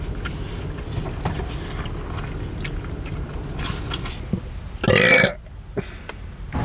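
A man's loud burp, about half a second long, after sips of carbonated soda through a straw.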